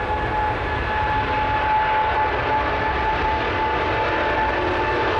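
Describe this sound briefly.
British Airways Boeing 777's twin jet engines at takeoff power on the takeoff roll: a steady high whine over a deep rumble.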